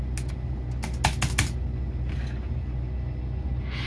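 Dell laptop keyboard keys tapped: two clicks, then a quick run of about five, pressed to answer a 'press any key to boot from USB' prompt, over a low steady hum.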